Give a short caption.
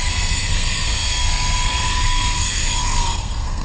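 MJX F45 RC helicopter's stock electric motor and rotor whining steadily.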